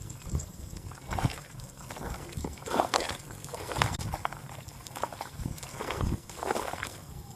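Paddle strokes splashing in calm water from a small homemade styrofoam kayak, irregular swishes a second or so apart, with a few low knocks against the hull near the start.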